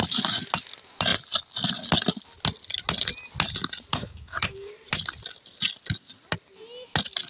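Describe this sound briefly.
Loose chunks of broken rock knocking and clinking against one another as they are shifted in a rock pile: a long, irregular string of sharp clacks.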